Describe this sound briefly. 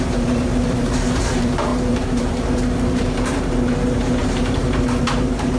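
Fishing vessel's engine and machinery humming steadily, over a constant rush of water along the hull. Scattered sharp knocks and clatters from the fishing on deck.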